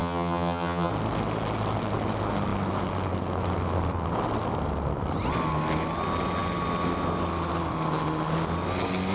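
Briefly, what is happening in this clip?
RC airplane's motor and propeller heard from an onboard camera right behind the prop, running steadily with the pitch stepping up and down several times as the throttle changes, over wind noise.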